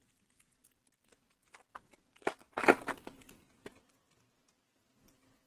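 Foil trading-card booster pack being torn open by hand: a few faint, short crinkles and tears about one and a half to three and a half seconds in, otherwise near silence.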